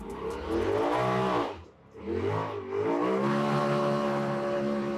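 Side-by-side UTV engine revving up under acceleration, easing off about two seconds in, then climbing again and holding high revs until it stops abruptly near the end.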